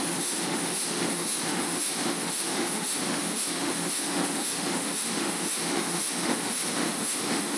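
Big 1933 Burmeister & Wain diesel engine running, a steady mechanical noise with a faint regular beat and a high hiss over it.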